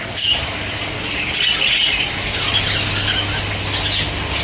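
Caged budgerigars chirping and chattering, many short calls overlapping, over a low steady hum.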